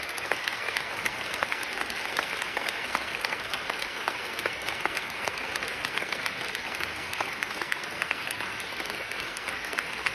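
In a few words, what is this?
applause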